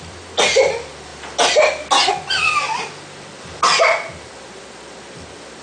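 A person coughing, four coughs over about three and a half seconds.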